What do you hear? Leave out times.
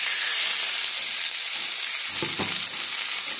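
Masala-coated mackerel fillets sizzling in hot oil on a flat tava.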